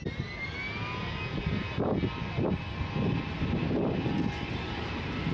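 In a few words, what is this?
jet engine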